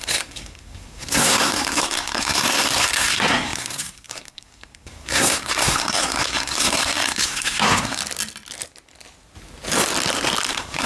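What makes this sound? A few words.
plastic bag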